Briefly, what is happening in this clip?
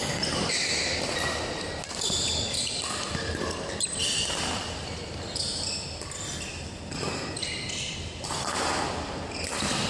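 Badminton play on an indoor court: racket strikes on the shuttlecock, sneakers squeaking on the court floor, and running footsteps, in short spells with pauses between them.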